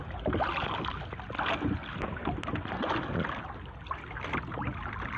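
Water sloshing and splashing around a small fishing boat, with scattered light knocks and clicks from the paddle and gear on the hull.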